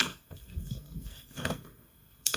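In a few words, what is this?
laptop case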